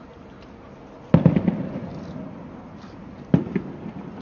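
Aerial firework shells exploding: two sharp booms about two seconds apart. The first comes about a second in and is followed by a few smaller cracks and a fading rumble.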